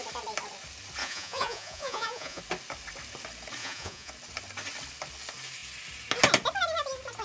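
Plant-based JUST Egg omelette sizzling in a nonstick frying pan while a wooden spatula scrapes and pushes at its edges, with a louder scrape about six seconds in.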